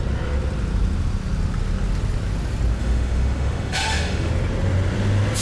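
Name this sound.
vehicle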